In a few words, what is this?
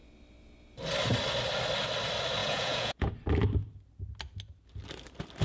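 kitchen sounds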